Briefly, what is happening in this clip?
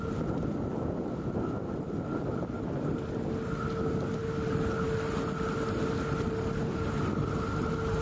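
Boat under way on a canal: water rushing from the wake and wind buffeting the microphone.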